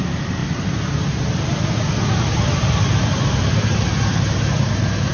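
Steady low rumbling background noise that grows slightly louder about one and a half seconds in.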